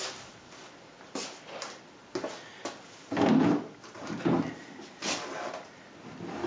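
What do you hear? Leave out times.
Several separate metal clanks and knocks as parts and tools are handled and set down on the lathe stand's sheet-metal chip pan.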